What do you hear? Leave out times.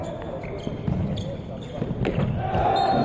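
Live handball game sound in a near-empty hall: the ball bouncing on the court and several sharp ball impacts, with players shouting on court.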